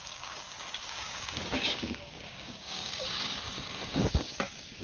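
Papaya leaves sizzling in a metal wok as a spatula stirs and scrapes them through the hot oil and spices, with a dull knock about four seconds in.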